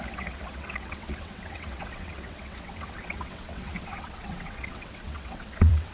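Small waves lapping and trickling against a kayak's hull, with many faint drips and ticks over a steady low rumble. Near the end come two short low thumps.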